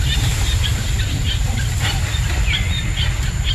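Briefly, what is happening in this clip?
Forest birds chirping and calling: many quick chirps with a few downward-sliding whistles. Underneath run a steady low rumble and a thin, steady high-pitched hum.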